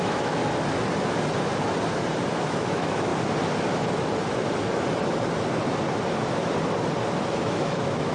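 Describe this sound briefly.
Steady rush of water and wind: an even noise that runs on without breaks or single events.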